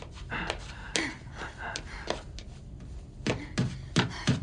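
Footsteps climbing stairs: a run of about five quick thuds, roughly three a second, in the last second and a half, after faint scuffs and clicks.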